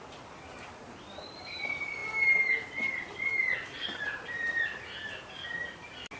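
A bird calling: a run of high, whistled notes, broken into short pieces and drifting slightly down in pitch, over about four seconds.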